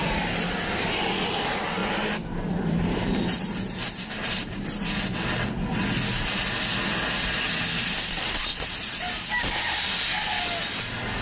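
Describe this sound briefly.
Gas cutting torch flame hissing steadily as it cuts through the rusted sheet metal of a van's lower body panel.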